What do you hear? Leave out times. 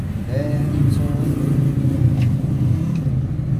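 Scissors snipping leaves and stems, about a dozen sharp clicks scattered through, over a steady low rumble and indistinct voices in the background.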